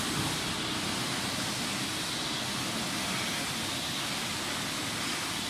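Steady rushing background noise with no distinct events in it.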